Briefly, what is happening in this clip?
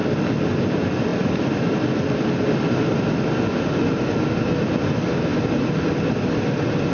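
Airliner cabin noise on final approach, heard from a window seat beside the engine: a steady jet engine drone with rushing air.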